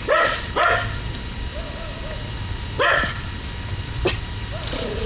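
Dog barking: two sharp barks in quick succession about half a second in and a third a couple of seconds later, with faint whines in between.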